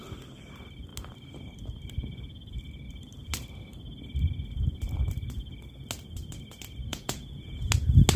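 Night insects calling, one a steady high trill and another a short chirp repeated about twice a second, over the sparse sharp crackles of burning dry grass stalks. Near the end louder rustling and handling noise comes in close to the microphone.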